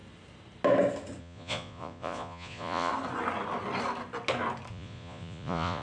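A steel ladle stirring thick sambar in an aluminium pot, with liquid sloshing and the ladle scraping and clinking against the pot's sides. A sharp clatter comes about half a second in.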